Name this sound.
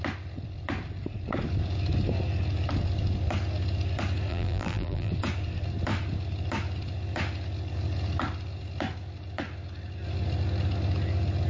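chainsaw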